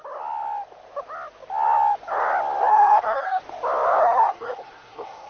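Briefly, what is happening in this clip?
Meerkats calling.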